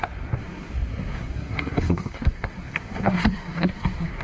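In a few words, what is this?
footsteps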